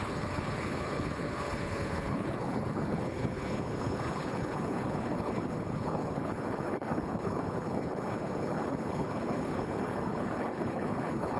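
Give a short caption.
Electric motor and propeller of a Skywalker 1900 FPV plane whining steadily in flight over a heavy rush of wind, heard from the plane's onboard camera.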